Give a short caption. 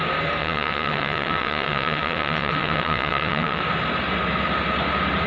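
Kubota mini excavator's diesel engine running steadily under work, with a steady high whine over the engine hum as the bucket spreads crushed coral rock.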